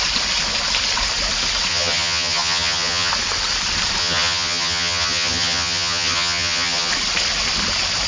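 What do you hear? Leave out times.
Steady rush of running water, like a fountain or stream, with faint voices at times.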